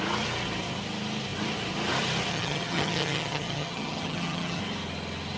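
Car engine running with steady road noise while driving, the engine note shifting up and down a little.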